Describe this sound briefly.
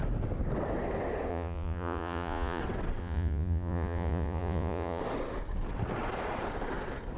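Skis carving fast on hard, icy groomed snow: a continuous scraping hiss from the edges that swells and fades with each turn, over a low rumble of wind on the microphone.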